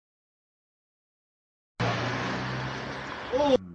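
Two seconds of dead silence, then steady outdoor background noise with a low hum. A short shouted voice comes near the end and is cut off suddenly.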